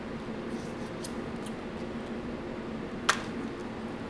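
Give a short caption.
Boiled crawfish being shelled by hand: small clicks and cracks of shell.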